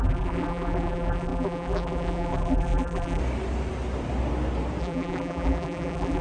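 A 6000 lb ATV electric winch running steadily under heavy load, hauling a small car up on its cable, with a strong low hum.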